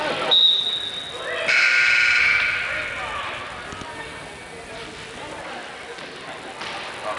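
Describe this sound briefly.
Gym crowd cheering and shouting.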